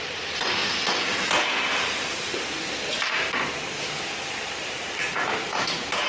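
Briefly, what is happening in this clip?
Hammer striking steel, driving a double spring (roll) pin into the shift shaft of a Mercedes G221 truck gearbox's shift mechanism. About eleven sharp metallic strikes come in irregular groups, each with a short ring.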